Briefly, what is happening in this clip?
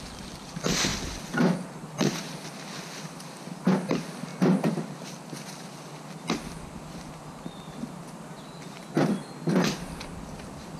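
Axe splitting firewood rounds.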